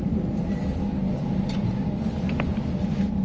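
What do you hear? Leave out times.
Steady low rumble inside a V/Line N class train's passenger carriage.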